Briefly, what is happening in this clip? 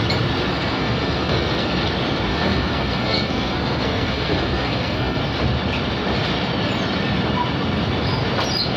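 Passenger train running over a riveted steel truss bridge, its wheels and coaches making a loud, steady rumble.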